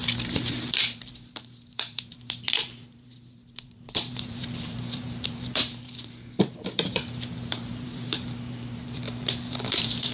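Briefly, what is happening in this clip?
Plastic toy packaging being pulled at and torn open by hand.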